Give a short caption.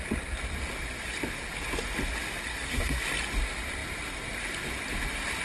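Water rushing and splashing around a plastic sit-on-top kayak running shallow river riffles, with occasional knocks.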